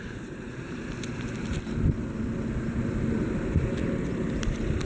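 A motor vehicle engine running with a steady low rumble that grows a little louder, with two dull knocks about two and nearly four seconds in.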